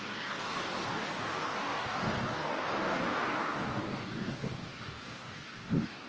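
Wind gusting over the microphone and through the trees, a steady rushing noise that swells in the middle and eases toward the end.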